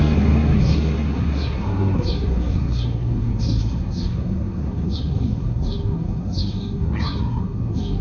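A bird calling a short, high, falling chirp over and over, about two a second, with a lower brief call about six and a half seconds in.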